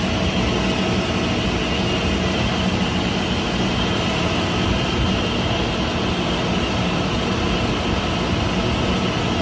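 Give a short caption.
Steady hum and rush of running industrial machinery, a centrifugal pump and its electric motor, with a low steady tone under an even noise that doesn't change.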